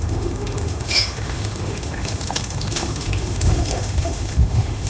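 Thin stream of water trickling and dripping into a water-filled plastic basin, with a few sharper splashes from a rose-ringed parakeet bathing at its edge.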